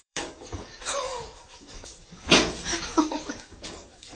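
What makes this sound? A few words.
laughter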